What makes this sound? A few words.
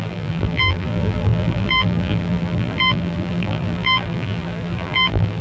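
ESC beeps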